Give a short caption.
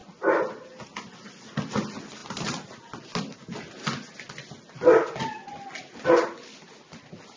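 A dog giving short yips and whimpers, about ten separate calls at irregular intervals, with small clicks and shuffling between them.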